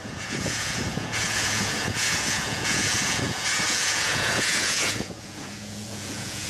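Steam tank locomotive passing beneath at low speed, with exhaust beats and then a loud rush of steam hiss that cuts off suddenly about five seconds in. A steady low hum remains near the end.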